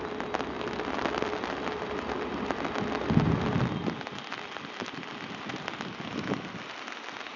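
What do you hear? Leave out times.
Rain falling steadily as a crackling hiss.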